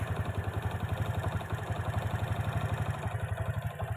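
Honda Karisma 125's air-cooled single-cylinder four-stroke engine idling steadily, its worn cam chain and tensioner replaced; it runs smoothly, without the cam-chain rattle.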